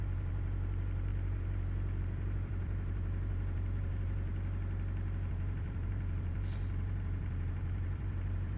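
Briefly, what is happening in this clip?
Narrowboat's diesel engine running steadily while cruising.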